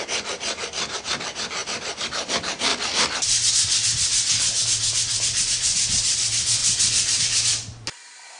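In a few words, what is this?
sanding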